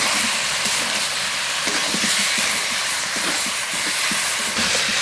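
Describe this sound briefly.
Chicken pieces and potato wedges sizzling and frying in masala in a metal kadai, with a spatula stirring through them.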